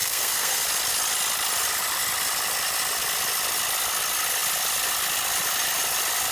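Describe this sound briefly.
Impact wrench running hard as it turns the screw of a ball joint press, pressing a new fan clutch bearing into a Jeep 4.0 A/C compressor bracket.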